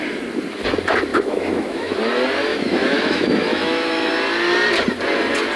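Rally car engine heard from inside the cockpit, accelerating with its note rising, then holding steady. A couple of sharp clicks come about half a second in, and the engine note breaks briefly about four and a half seconds in.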